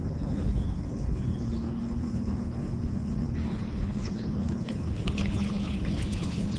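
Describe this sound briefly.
Steady chorus of insects chirring, with a low rumble underneath and a couple of short pulsing trills.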